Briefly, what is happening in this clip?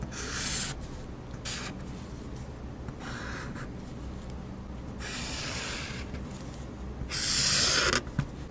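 A felt-tip marker drawing lines on paper.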